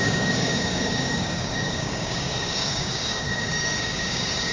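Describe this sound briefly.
F-16 fighter jet engines on a runway during takeoffs: a continuous jet rumble with a steady high turbine whine.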